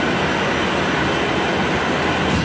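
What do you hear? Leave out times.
Flatbed CNC cutting table running as it cuts out printed sticker sheets: a loud, steady rushing machine noise, with a few brief faint whines as the cutting head moves.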